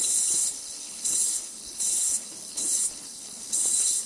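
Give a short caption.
Homemade EMF-detecting wand's speaker, fed from a pickup coil, giving out short bursts of high hiss that switch on and off irregularly, the magnetic noise of a radio transmission.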